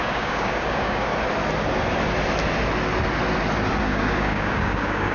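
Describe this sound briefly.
Volvo 7900 hybrid city bus pulling away close by.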